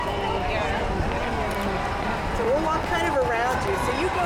Soundscapes > Urban
NYC Marathon / 11.2.2025 12:18pm
Crowds cheering during the NYC marathon. Also: helicopters, muffled talking, playground sound, pigeons. Recorded by the participants of a puppet filmmaking workshop by The Stringpullers Puppet Co and the Green Feather Foundation for a film project.
cheering, crowd